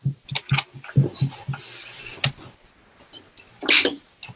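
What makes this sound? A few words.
sponge dabbing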